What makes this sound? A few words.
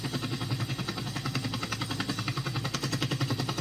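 drone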